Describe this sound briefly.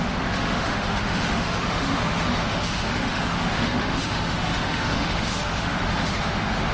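Drum concrete mixer running steadily, its drum churning gravel, sand and cement into concrete, with scattered sharp knocks and clatters of stones and tools.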